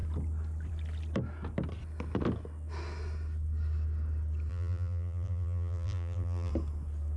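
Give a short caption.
Handling knocks and rustles of a landing net and a big bass against a plastic kayak, a few sharp knocks spread through, over a steady low rumble.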